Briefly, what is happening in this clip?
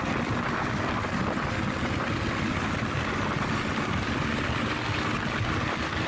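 Motorcycle engine heard from the rider's own bike, its pitch rising and falling as it revs through the gears.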